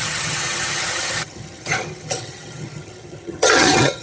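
Grated papaya sizzling in hot oil in a kadhai, a steady hiss that cuts off about one and a half seconds in. A couple of light knocks follow, then near the end a loud, brief clatter as a stainless steel lid is set onto the pan.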